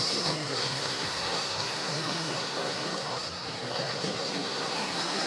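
Model Class 47 diesel locomotive running around the track: the steady whir of its small electric motor and wheels on the rails. A high whine in it swells near the start, fades in the middle, and swells again near the end as the locomotive comes round.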